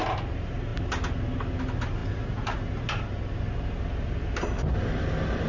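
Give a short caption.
Ford Shelby GT500's supercharged V8, with an aftermarket VMP supercharger, is started. A few light clicks and a thump come first.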